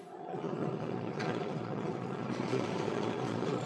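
Benchtop drill press switched on with a click, its motor then running steadily with a low hum and whine.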